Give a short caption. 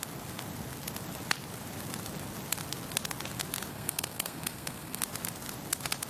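Fire crackling: a continuous irregular run of sharp pops and snaps over a steady low rush of burning.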